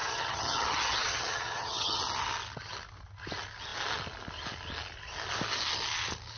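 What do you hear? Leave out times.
Kyosho Sand Master 2.0 RC buggy's brushed electric motor and gearbox running as it churns through slushy snow, the sound rising and falling with a couple of brief drops. The gearbox is loud and chattery, though the owner found nothing wrong inside it.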